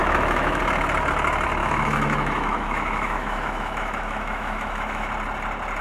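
Caterpillar scraper's diesel engine running steadily at idle, just after being started.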